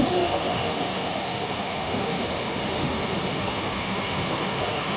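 A steady, loud hiss with a faint low hum beneath it, unchanging throughout.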